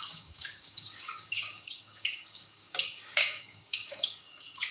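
Husked coconut being struck with a machete over a steel sink to split it open: several sharp knocks, with small drips and trickles of water into the sink between them.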